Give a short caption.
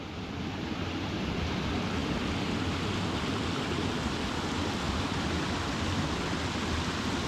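Running water of a stream, a steady rushing.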